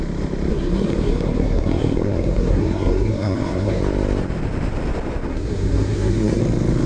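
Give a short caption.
KTM Duke 390's single-cylinder engine under hard acceleration through the gears. Its pitch climbs steadily in each gear and drops back at each upshift.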